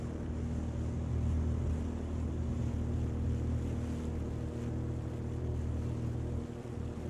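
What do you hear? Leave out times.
Jet ski engine running at a steady speed under way, a constant hum, with the rush of water and wind beneath it.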